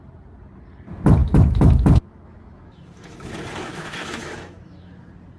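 A quick run of four or five sharp knocks on a door, then about a second of an aluminium-framed sliding door rolling open along its track.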